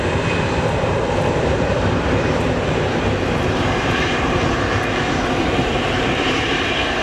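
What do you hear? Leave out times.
Airbus A321 jet engines whining steadily as the airliner taxis.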